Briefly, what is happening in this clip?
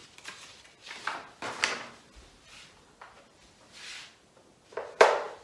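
Handling noises from a paper picture card being picked up and moved, with a few soft rustles and knocks.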